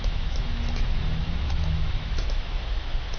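About six sharp clicks of a computer mouse button, spaced irregularly, over a low steady background hum.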